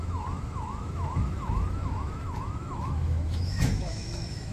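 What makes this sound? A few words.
siren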